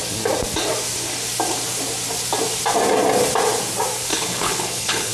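Cubes of goat meat sizzling in hot oil in a metal sauté pan as they brown. A wooden spoon stirs them, scraping and knocking against the pan every second or so.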